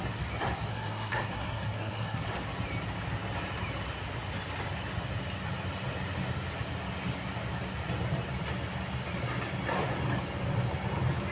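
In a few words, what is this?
excavator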